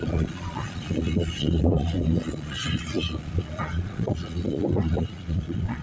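Vintage passenger coaches rolling past along a station platform, their wheels running on the rails, under heavy gusting wind noise on the microphone.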